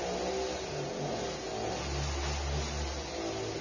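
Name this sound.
machine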